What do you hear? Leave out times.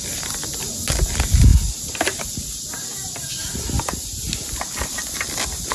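Handling noise as a black rubber hose is pushed onto a fitting on a small engine sprayer: scattered clicks and knocks.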